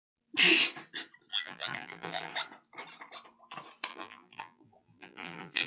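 A man laughing hard and nearly silently: a loud breathy burst of laughter about half a second in, then faint broken gasps, with a sharp click near the end.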